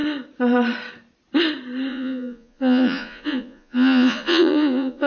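A woman sobbing: short, broken catches of voice and gasping breaths one after another, with a longer wavering cry about a second in.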